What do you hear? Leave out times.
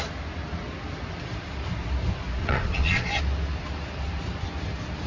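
A knife scraping and knocking on a cutting board while food is being cut: a few short scrapes.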